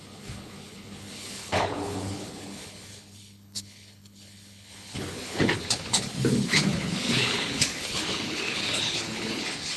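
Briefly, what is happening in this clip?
KONE traction elevator.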